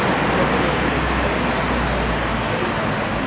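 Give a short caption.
Town-centre street ambience: a steady wash of distant traffic and city noise.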